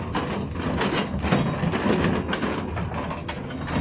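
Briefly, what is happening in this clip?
Caterpillar 320D L tracked excavator's diesel engine running steadily under load, under dense, irregular cracking, snapping and clanking as its bucket tears tree stumps and roots out of the ground.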